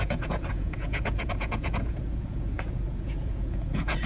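A coin scraping the coating off a scratch-off lottery ticket in quick, repeated strokes, which thin out to an odd stroke after about two seconds.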